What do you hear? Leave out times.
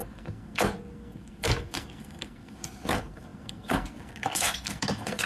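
Slime being squeezed and poked by hand, giving sharp clicks and pops.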